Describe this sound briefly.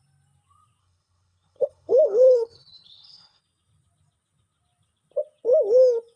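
Sulawesi black pigeon (white-faced cuckoo-dove, Turacoena manadensis) calling.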